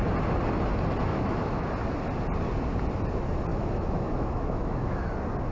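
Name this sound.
ocean waves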